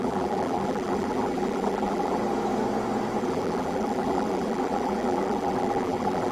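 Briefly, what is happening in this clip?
Boiler room ambience.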